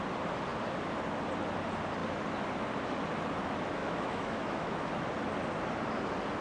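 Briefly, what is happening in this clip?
Steady rushing noise of the Jizera river in flood, growing slowly louder.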